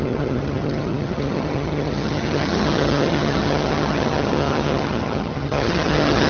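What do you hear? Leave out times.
Small waves breaking and washing in foamy surf at a river mouth, with wind buffeting the microphone.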